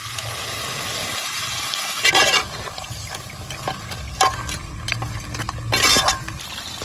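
Spoon or ladle stirring spiced chicken in a cooking pot as salt and masala powders are mixed in, over a steady faint sizzle. Three louder scrapes and clinks of the utensil against the pot stand out.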